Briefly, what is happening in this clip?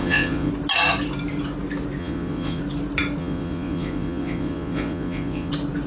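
A fork clinking against plates and a metal pan in a few sharp strikes.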